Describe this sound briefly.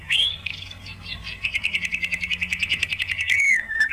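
White-rumped shama singing.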